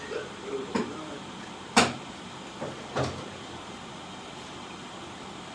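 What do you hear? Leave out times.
A string of irregular knocks and clunks, like household things being handled or a cupboard or door being worked.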